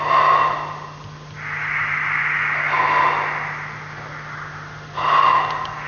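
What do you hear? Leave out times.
Flute played with breathy air sounds: separate rushing blows with a faint pitch in them.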